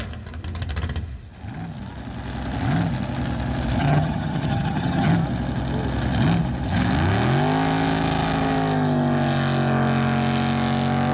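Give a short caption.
Racing boat engines running hard out on the water, a loud, steady drone.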